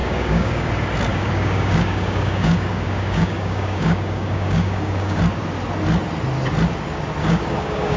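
A heavy engine running steadily at low speed, with a regular pulse about every three-quarters of a second.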